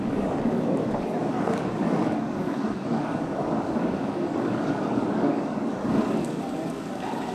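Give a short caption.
Water spraying from a galvanized sheet-metal hood and splashing into a metal tub.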